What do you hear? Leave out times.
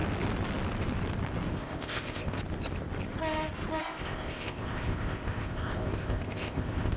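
Wind rushing over the microphone of a phone mounted on a moving motorcycle, mixed with the running of the motorcycle and the train alongside, a steady loud noise.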